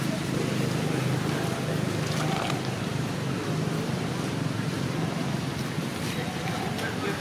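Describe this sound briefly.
Steady low background rumble with faint, indistinct voices and a few small clicks.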